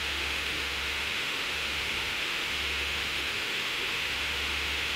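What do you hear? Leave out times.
Steady faint hiss of room tone, with a low hum underneath that keeps breaking off for moments.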